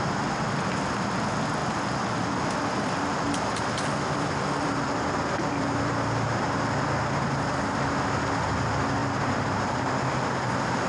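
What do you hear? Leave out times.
Steady road-traffic noise.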